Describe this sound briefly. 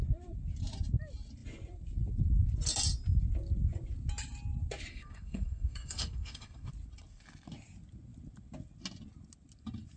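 Clinks and knocks of metal utensils and firewood against an iron saj griddle as flatbread is baked and the wood fire under it is stoked.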